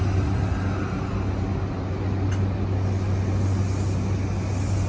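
E235-1000 series electric train starting to pull out of a station, under the steady hum of its rooftop air-conditioning units, which on a warm day are noisy. A single short click comes about two and a half seconds in.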